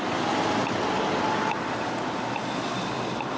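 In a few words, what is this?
traffic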